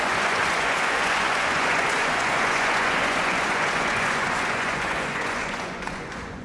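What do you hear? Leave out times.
Large concert-hall audience applauding steadily.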